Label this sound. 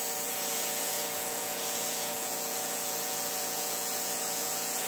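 pressure washer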